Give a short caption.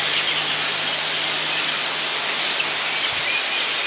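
Outdoor ambience: a steady hiss with faint, short bird calls now and then.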